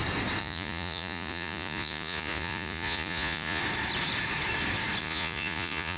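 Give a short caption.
7.25-inch gauge Clishay beam-engine live steam locomotive running past with a loaded ride car.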